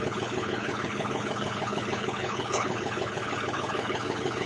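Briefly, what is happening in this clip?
Diesel engines of a tractor and a backhoe loader running steadily while the backhoe digs soil and loads it into a tractor trolley.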